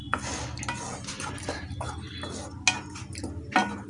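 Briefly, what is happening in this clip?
Wooden spatula stirring and scraping thick frying masala paste around a kadai, with irregular soft knocks against the pan over a steady low hum.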